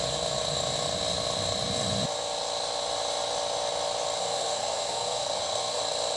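A construction power tool running steadily with a high whine over a rough grinding noise. A low hum underneath stops about two seconds in.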